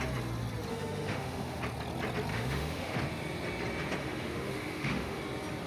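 Heavy earthmoving machinery running, with a single-drum road roller in front and a bulldozer behind it: a steady engine noise with sharp metallic clanks every second or so.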